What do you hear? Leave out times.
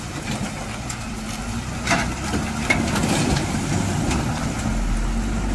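Heavy goods truck's diesel engine labouring at low speed through deep mud.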